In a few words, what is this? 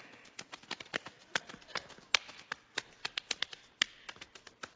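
clicking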